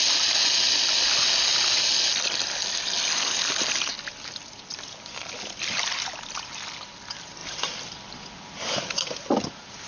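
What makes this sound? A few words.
water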